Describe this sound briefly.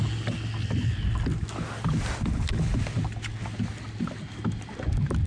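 A cast and retrieve from a fishing boat.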